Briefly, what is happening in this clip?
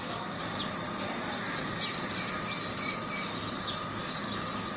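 Small birds chirping over and over in short high notes, with a faint steady high tone underneath.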